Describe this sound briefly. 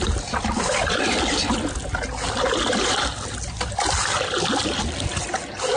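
Water trickling and splashing lightly as a wooden paddle is pulled through river water in slow strokes.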